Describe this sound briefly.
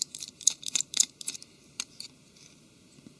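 A small Phillips precision screwdriver working out tiny tablet screws: clusters of quick, sharp clicks and scratches of the metal tip in the screw heads, with short pauses between screws.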